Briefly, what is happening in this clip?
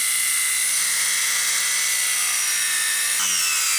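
Angle grinder with a small abrasive disc running at high speed with a steady high whine, cutting a groove into the wooden blade of a cricket bat.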